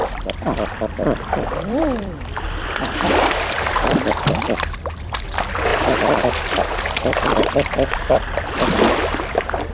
Seahouses, UK - feeding eider ducks ... with bread ...
Seahouses harbour ... feeding eider ducks with bread ... bit surreal that ... male and female calls ... pattering of their webbed feet ... calls from herring gulls ... black-headed gulls ... house sparrow ... much background noise ... lavalier mics clipped to baseball cap ...
15 November, ~14:00